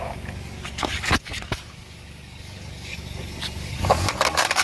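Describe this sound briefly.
A car's engine running low and steady, with a few light plastic clicks and knocks.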